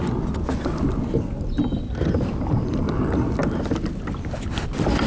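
Wind buffeting the microphone aboard a plastic sit-on-top kayak, with scattered light clicks and knocks from gear being handled.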